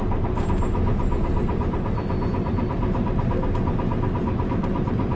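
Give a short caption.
Inside a Mitsubishi Fuso Aerostar PKG-MP35UM city bus under way.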